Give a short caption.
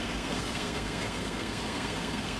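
Airliner cabin noise in flight: the jet engines and air rushing past the fuselage make a loud, steady rushing noise with a strong low rumble, heard from inside the cabin.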